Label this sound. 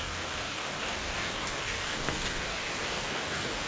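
rain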